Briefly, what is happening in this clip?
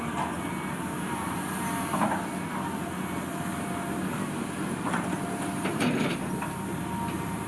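John Deere tracked excavator working: diesel engine and hydraulics running steadily with a whine, and clanks and knocks now and then as it digs and moves dirt.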